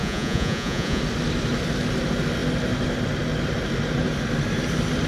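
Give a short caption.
Takeuchi TB1140 excavator's diesel engine running steadily as the machine digs and spreads gravel.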